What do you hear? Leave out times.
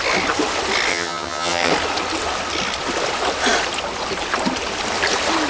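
Sea water lapping and splashing gently against a concrete jetty, a steady wash with a low rumble beneath.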